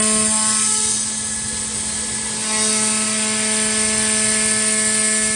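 CNC mill spindle at 16,000 rpm facing aluminium with a 16 mm indexable tool holder and aluminium-cutting inserts. It gives a steady whine made of several pitched tones over the hiss of the mist coolant's air blast. The upper tones drop away for about two seconds midway, then return.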